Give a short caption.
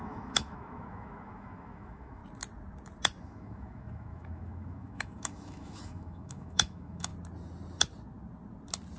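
About ten sharp, irregularly spaced clicks from a hand tool being worked at the frayed, chewed end of a retractable dog leash's tape.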